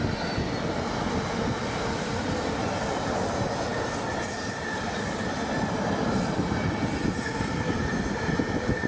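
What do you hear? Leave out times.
Container wagons of a Class 66-hauled intermodal freight train passing at speed, a steady loud run of wheel-on-rail noise.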